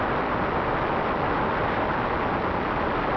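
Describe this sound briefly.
Steady rush of airflow and propeller noise from a small propeller plane in flight, heard from a camera on its nose, with a faint steady whine underneath.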